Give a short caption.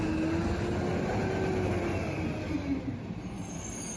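Peterbilt 320 automated side-loading garbage truck working its hydraulic lift arm: the engine and hydraulics rise and fall in pitch in four swells as carts are lifted and emptied, with sharp knocks of carts banging against the arm and hopper.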